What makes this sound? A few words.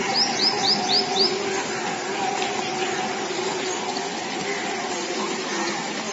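bird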